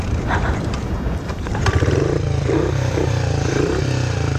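Honda CRF50F's small single-cylinder four-stroke engine idling just after being kick-started, still cold and warming up. It runs steadily and gets somewhat louder about two seconds in.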